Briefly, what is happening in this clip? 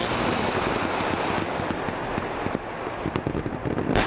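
Live-fire explosions and gunfire echoing across a firing range.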